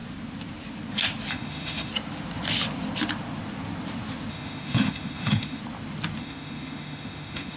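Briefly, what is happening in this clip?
Parts of a 1953 Hasselblad 1000F medium-format camera being handled and fitted together: a series of sharp clicks and clacks from its viewfinder, film magazine and dark slide.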